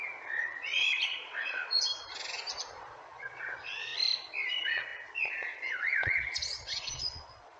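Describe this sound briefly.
Common blackbird singing: about five separate warbled phrases with short pauses between them, each ending in higher, thinner twittering notes.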